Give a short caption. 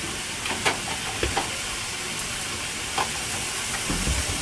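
Ship's galley kitchen noise: a steady hiss with scattered clinks, clatter and knocks of metal utensils, pans and dishes.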